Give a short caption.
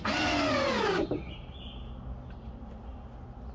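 Cordless drill driving a screw into a wooden frame.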